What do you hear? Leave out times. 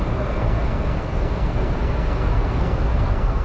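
Street traffic heard from a moving motorcycle: a steady engine and road rumble.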